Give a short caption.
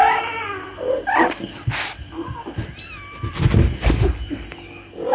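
Kitten mewing while being carried by the scruff by a cat.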